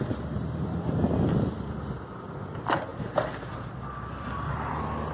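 Bicycle rolling over pavement, picked up by a phone held at the handlebars: a steady rolling rumble broken by a few sharp knocks, the loudest two about two and a half seconds in.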